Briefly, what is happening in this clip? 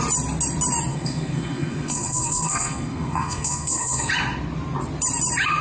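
A dog barking and yipping in about six short bursts.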